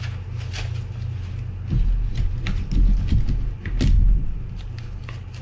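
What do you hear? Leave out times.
Toothbrush bristles scrubbing a corroded fishing-reel gear: a long run of quick, dry scratchy strokes.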